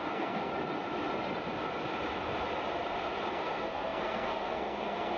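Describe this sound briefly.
A steam-hauled train of passenger coaches rolling past close by at speed: a steady rail roar with wheel clatter and a faint high ring.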